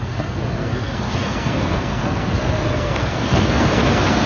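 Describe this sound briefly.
Small surf breaking and washing up the sand, with wind buffeting the microphone.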